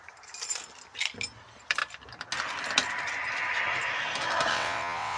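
Sharp metal clicks and rattles as a sliding glass door's latch and handle are worked open. About two and a half seconds in, a steady rushing noise starts and grows louder.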